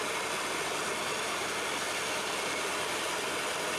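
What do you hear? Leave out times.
Crawler tractor's diesel engine running steadily, growing gradually louder.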